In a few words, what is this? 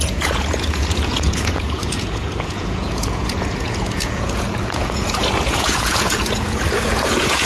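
water splashing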